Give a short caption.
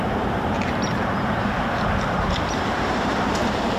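Steady outdoor background rumble, with faint, scattered distant knocks of an ash log being pounded with a mallet to loosen its growth rings into basket splints.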